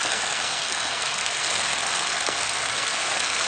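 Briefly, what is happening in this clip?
Dry wheat grain pouring in a steady stream from a paper sack into a plastic tote: a continuous even hiss with a few faint ticks.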